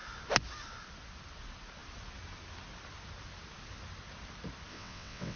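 A golf club striking a teed ball: one sharp crack about half a second in, a tee shot.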